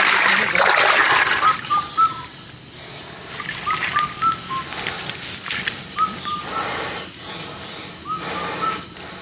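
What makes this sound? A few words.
elephant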